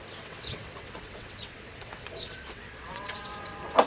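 Village ambience: small birds chirping on and off, and a chicken giving one drawn-out call of about a second near the end. A sharp click comes right at the close.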